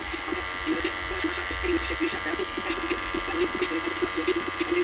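Electric hair clippers running with a steady buzz as they cut the hair at the back of the neck.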